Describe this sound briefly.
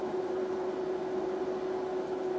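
Steady electrical or machine hum: one held mid-pitched tone over an even hiss, unchanging throughout.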